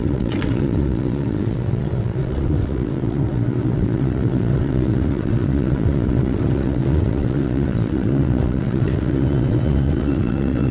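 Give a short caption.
R142 subway train pulling out of an elevated station: a steady rumble of wheels on the rails, with a rising whine from the electric traction motors as it picks up speed.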